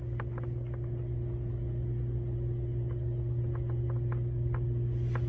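Steady low electrical or motor hum with a thin higher tone above it, and faint scattered ticks.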